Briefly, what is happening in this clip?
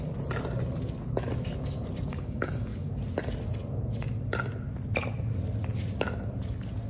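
Pickleball being played.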